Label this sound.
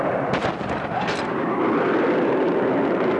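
fireworks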